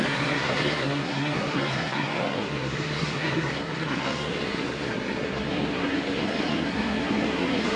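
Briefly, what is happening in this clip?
Four speedway quads racing round a dirt oval. Their engines run hard together, and the pitch wavers up and down throughout as the riders throttle through the bends and along the straights.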